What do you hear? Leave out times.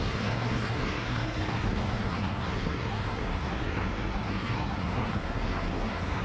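Porsche 911 Turbo's turbocharged flat-six engine heard from inside the cabin while driving, under heavy road and wind noise.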